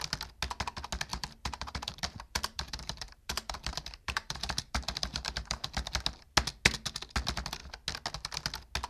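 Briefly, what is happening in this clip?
Fast typing on a computer keyboard: a quick, steady run of keystroke clicks with short pauses now and then.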